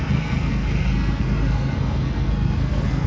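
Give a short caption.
Fire engines' engines running with a steady low drone, the sound changing at a couple of points.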